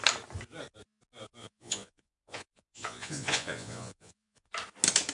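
Low, untranscribed talk, then near the end a quick rattle of clicks as backgammon dice are thrown onto the board.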